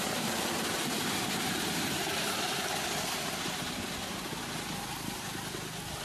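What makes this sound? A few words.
engine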